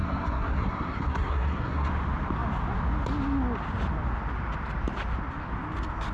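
Tennis ball struck by rackets in a rally, heard as sharp pops, the loudest about three seconds in and several more near the end, with footsteps on the court and distant voices over a steady background hiss.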